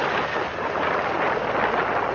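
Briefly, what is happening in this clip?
Wind rushing and buffeting on the microphone of a moving motor scooter, with the ride's road noise underneath.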